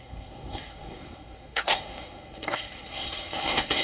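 A single sharp plastic click about two seconds in from handling a highlighter compact, followed by faint rustling and small clicks as hands move through a cardboard box.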